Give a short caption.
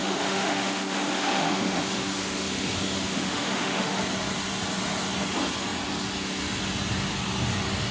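Pressure washer running steadily with a constant hum, its water jet hissing as the wand sprays the side-by-side.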